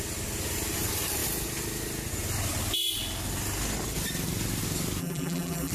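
Motorcycle engine running steadily while riding, with road and wind noise and a short horn toot about two and a half seconds in.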